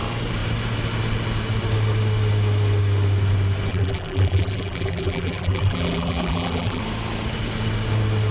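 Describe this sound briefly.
Honda CB1000R's inline-four engine, close-miked on the bike while riding: it pulls away through the gears.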